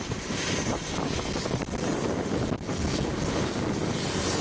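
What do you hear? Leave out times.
Pilatus PC-12's single turboprop engine running at taxi power as the aircraft taxis in toward the listener.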